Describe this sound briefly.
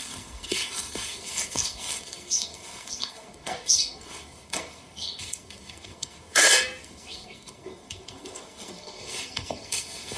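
Kitchen handling sounds at a wood-fired stove: scattered light clicks and taps as jowar rotti are turned and handled on iron griddles.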